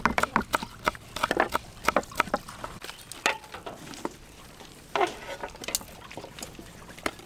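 Irregular sharp knocks and clicks, several a second, with brief snatches of voices between them.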